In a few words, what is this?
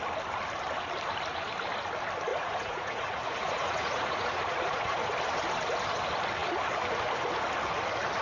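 river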